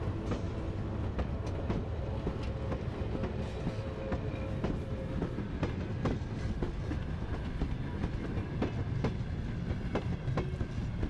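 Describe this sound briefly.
Passenger coaches of a departing train, hauled by a ChS8 electric locomotive, rolling past close by. Their wheels knock and clatter over rail joints and points above a steady low rumble.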